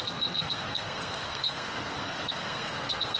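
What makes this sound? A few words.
radiation meter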